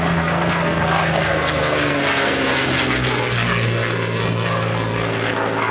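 Propeller aircraft engine droning steadily, its pitch dropping about halfway through.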